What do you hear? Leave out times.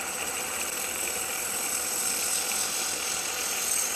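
Wood lathe running while a turning tool cuts the spinning wood vase blank: a steady motor hum under a continuous scraping hiss of the cut.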